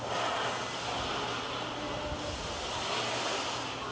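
Steady vehicle engine noise, with a brief swell about half a second in.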